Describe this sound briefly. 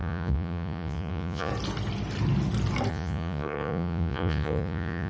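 Wooden spatula stirring a thin, watery tomato gravy in a stainless steel kadai: the liquid sloshes, with several short scrapes and knocks of the spatula against the pan.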